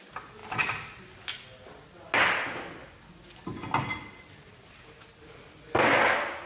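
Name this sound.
impact wrench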